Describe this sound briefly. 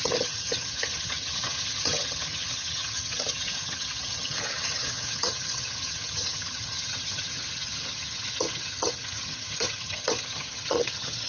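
Chicken and pork pieces sizzling in a metal wok over a wood fire, with a metal spatula scraping and clinking against the pan in frequent irregular clicks as the meat is stirred and browned with onion and garlic.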